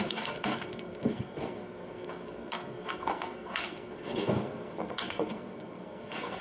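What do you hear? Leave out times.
Beagle puppy's claws tapping and scraping on a wooden tabletop as he paws at a cabbage, with the cabbage's leaves rustling and bumping as it is knocked about. The taps and knocks come in irregular clusters.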